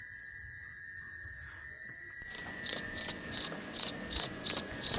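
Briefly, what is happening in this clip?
Night insect chorus: crickets trilling steadily at several pitches.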